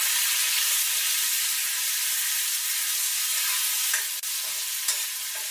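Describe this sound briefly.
Hot stainless steel skillet sizzling loudly just after deglazing liquid hits the butter.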